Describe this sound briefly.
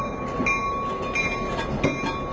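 Diesel locomotive moving slowly alongside a platform, its engine rumble growing louder as it comes closer.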